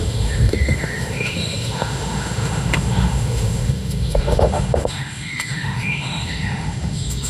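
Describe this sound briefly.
Farmyard poultry, turkeys among them, calling now and then, with a few sharp knocks scattered through.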